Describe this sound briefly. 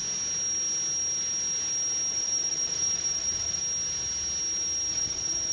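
Lycoming gas-turbine engine of a light modified pulling tractor running at full power down the track.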